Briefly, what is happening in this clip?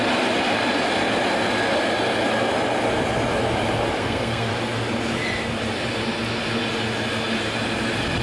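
Loaded container flat wagons of an intermodal freight train rolling past at speed.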